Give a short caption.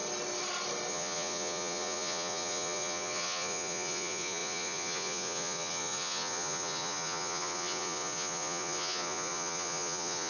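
Homemade belt-driven band saw running with no workpiece.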